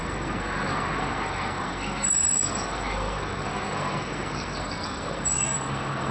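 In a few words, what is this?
blackbird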